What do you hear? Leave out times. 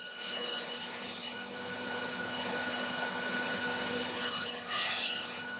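Woodworking machines running steadily.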